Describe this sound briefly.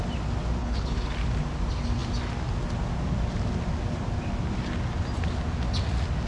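Outdoor ambience of scattered short bird chirps over a steady low rumble of wind on the microphone, with a faint steady hum underneath.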